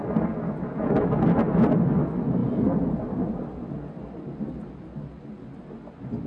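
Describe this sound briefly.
Thunder rolling in two long rumbles during a thunderstorm.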